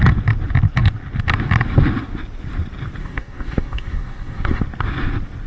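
Close-up handling noise: a rain jacket rustling against the microphone and irregular knocks and scrapes as a landing net is picked up and gripped alongside a fishing rod. The knocks are densest in the first two seconds.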